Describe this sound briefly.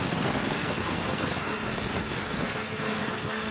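Electric mixer-grinder running loudly, grinding rice into flour.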